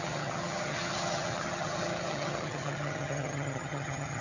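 Four-wheel-drive SUV's engine driving hard off-road across a dirt slope, a steady drone that drops to a slightly lower, smoother note about three seconds in.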